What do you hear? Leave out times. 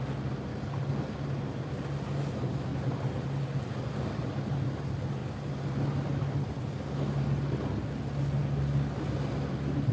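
A boat's engine running with a steady low hum, under wind buffeting the microphone and water noise.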